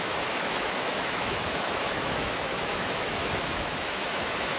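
Steady rush of a waterfall and the creek tumbling over rocks below it.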